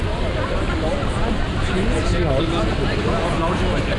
dortmund, in the city shopping zone
early afternoon - in the city shopping zone - steps on the stone pavement and voices of passing by people
soundmap nrw - social ambiences and topographic field recordings